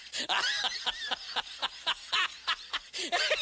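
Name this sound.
laughter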